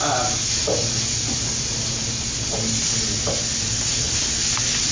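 Food scraped from a pan onto a hot electric griddle, starting to sizzle loudly all at once and sizzling steadily, with a few light scrapes of a wooden spoon.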